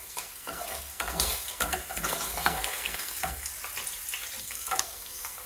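Paneer cubes sizzling in hot oil in a stainless steel frying pan, with a spoon repeatedly scraping and clicking against the pan as the pieces are scooped out.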